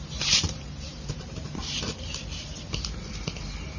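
Craft knife blade scratching through paper in a few faint short strokes, the strongest about half a second in and another around two seconds in.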